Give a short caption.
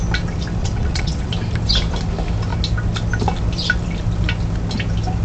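House sparrows chirping.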